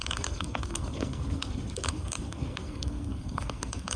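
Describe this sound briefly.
Wood campfire crackling, with irregular sharp pops of burning logs over a low steady rumble.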